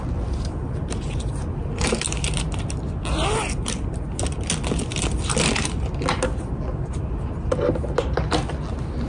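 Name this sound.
paper rustling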